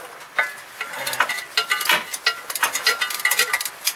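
Socket ratchet clicking in quick, uneven runs, with metal taps and light ringing, as it works a plug loose on a car's transaxle case.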